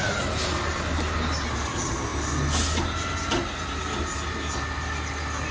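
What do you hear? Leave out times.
Mack LEU garbage truck's diesel engine revving up and down to drive the hydraulics as the arms lift the Curotto carry can over the cab and dump it, with a rising and falling whine of the pump.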